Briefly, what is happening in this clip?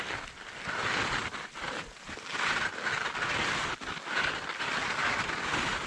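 Heavy, crusty wet snow hissing and scraping in repeated surges under skis on a steep slope.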